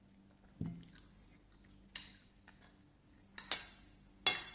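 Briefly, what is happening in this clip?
Metal fork and spoon clinking against a plate: about a dozen sharp, ringing clinks at irregular intervals.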